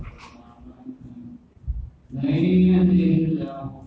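A man's voice chanting the Arabic opening formula of a sermon, faint at first, then about two seconds in a long held note lasting about a second and a half.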